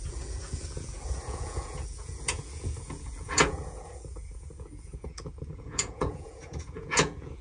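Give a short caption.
Pressurized alcohol stove burner flame burning with a low, steady rumbling hiss, flaring too big because the burner was opened too wide.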